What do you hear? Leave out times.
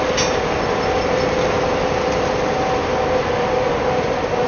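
Mercedes-Benz O305 bus under way, heard from inside the cabin: the 200 hp OM407 diesel engine and W3D 080R three-speed automatic transmission running with a steady whine over road noise.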